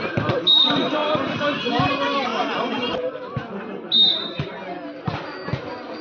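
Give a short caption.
A volleyball being struck during a rally.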